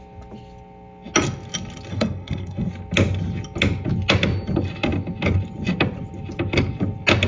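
Metal spoon stirring chocolate chips in a glass bowl: irregular clinks and scrapes against the glass, starting about a second in.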